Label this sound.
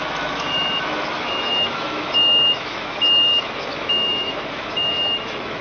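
reversing alarm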